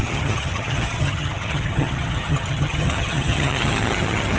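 Sea water washing and lapping around shoreline rocks, with wind gusting on the microphone; a wave washes in a little past the middle.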